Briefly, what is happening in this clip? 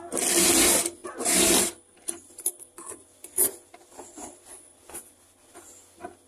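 Two short bursts of rustling as shirt fabric is rubbed and shifted on a sewing machine table.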